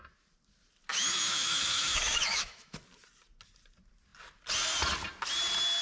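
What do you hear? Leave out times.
Cordless Makita drill boring out a bolt hole in a steel seat frame, run in three bursts.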